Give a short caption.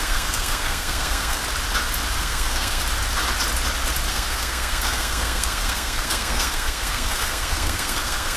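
Steady rain falling on a tin roof: a dense hiss of rain with many separate sharp drop strikes on the metal, and a steady low rumble underneath.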